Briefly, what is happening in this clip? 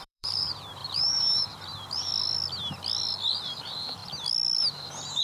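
Songbird singing.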